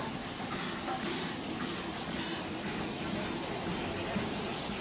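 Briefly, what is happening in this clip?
Steam tank locomotive running into the platform past the camera with a steady loud hiss of steam.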